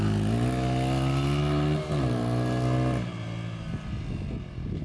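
Small Honda XR four-stroke single-cylinder dirt bike accelerating away. Its engine pitch rises, drops briefly at a gear change about two seconds in, and rises again. After about three seconds the engine sound fades as the bike moves off up the street.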